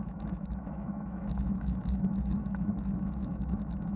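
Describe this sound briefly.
Wind rumble and road noise on a bicycle-mounted camera during a road climb, a steady low hum with scattered light ticks.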